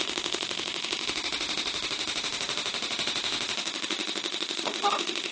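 Radial shockwave therapy device firing its applicator against the thigh: a rapid, even train of sharp clicks that starts suddenly.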